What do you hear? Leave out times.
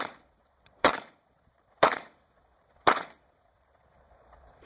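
Gunshots from a firearm being fired through a multigun stage.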